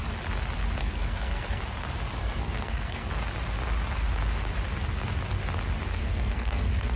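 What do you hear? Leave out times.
Steady rain falling on surfaces, with scattered sharp drop ticks over a constant low rumble.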